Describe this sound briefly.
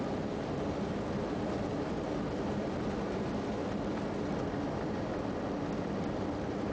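Airbus A320 cabin noise while rolling along the runway after landing.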